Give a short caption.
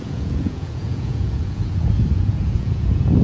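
Wind buffeting the microphone.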